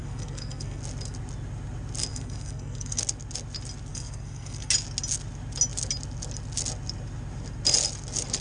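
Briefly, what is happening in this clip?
A bucket truck's engine runs with a steady low drone while a steel log chain with yellow grab hooks clinks and rattles against itself as it is handled around the logs.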